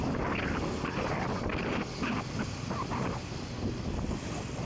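Wind buffeting a phone's microphone, a heavy, uneven rumble.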